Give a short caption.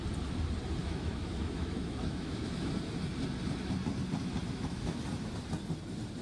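FS E655 electric locomotive hauling a freight train past at close range: a steady, heavy rumble with a few sharp wheel clacks.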